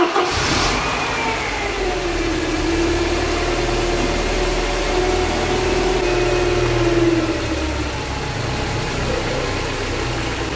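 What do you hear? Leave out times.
A Mercedes KE-Jetronic petrol engine starting. It flares briefly.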